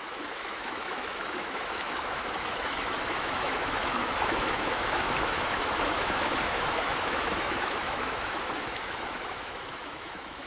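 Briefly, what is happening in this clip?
Running water from pool water features.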